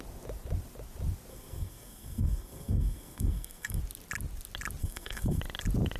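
Close-miked ASMR mouth sounds into a small microphone held at the lips: irregular soft low thumps and puffs, joined from about three seconds in by sharp wet tongue and lip clicks.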